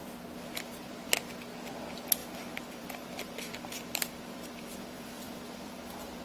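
Small sharp plastic clicks and handling noise from fingers working the cap and nozzle of a plastic squeeze bottle of yellow mustard, a few scattered clicks, the clearest about one and two seconds in, over a steady low hum.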